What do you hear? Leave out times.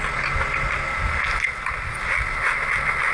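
Close-miked chewing of a mouthful of raw white sesame seeds: a dense, continuous run of tiny crunches and crackles.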